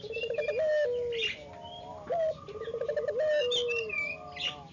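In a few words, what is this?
dove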